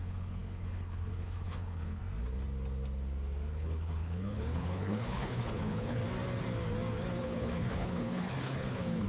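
Can-Am Maverick R UTV's engine revving up under load: the revs climb about a third of the way in, are held high and wavering with a hiss for several seconds, then drop back near the end.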